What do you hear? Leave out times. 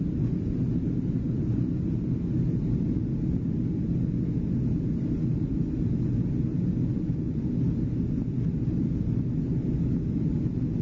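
Steady low rumble of a Boeing 777-300ER in flight, its GE90 jet engines and rushing air heard inside the passenger cabin.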